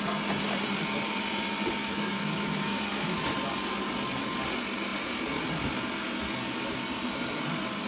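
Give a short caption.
Xiaomi Mi Robot Vacuum running: a steady hum of its suction fan and brushes, with a few light knocks.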